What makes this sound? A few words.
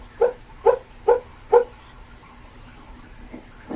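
dog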